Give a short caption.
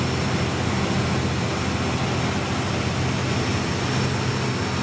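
Engine-driven Metax MP7 high-pressure plunger pump unit running steadily, engine at about 1,700 rpm: an even mechanical drone with a thin steady high whine over it.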